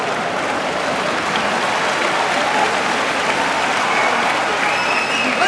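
Large sumo arena crowd applauding steadily, with voices in the crowd mixed in with the clapping.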